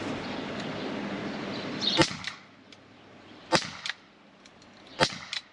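Kimar LTL Bravo .50-calibre CO2-powered rubber-ball defence pistol firing three shots about a second and a half apart, each a sharp crack. A steady background hiss stops just before the first shot.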